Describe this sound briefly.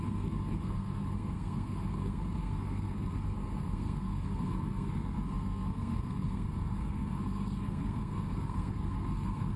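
Cessna 172's piston engine and propeller droning steadily in flight on approach to land.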